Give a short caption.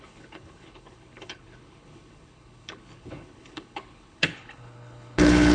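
Clicks and knocks of a Nespresso coffee machine being loaded and set going.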